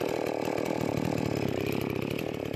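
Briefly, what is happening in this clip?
Two-stroke engine of a Stihl 660-clone chainsaw fitted with a Cross Performance MMWS cylinder, on its first run.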